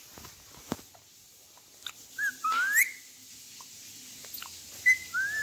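Indian ringneck parakeet whistling: a short whistle and then a rising whistle about halfway through, followed by a brief steady note and a rising-and-falling whistle near the end. A single sharp click sounds about half a second in.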